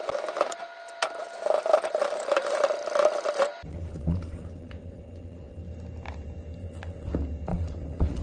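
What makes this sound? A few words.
whisk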